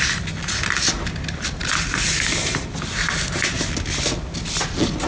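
Sheet of A4 paper being folded and creased by hand: faint scattered rustles and crisp ticks, with a short rubbing hiss about two seconds in.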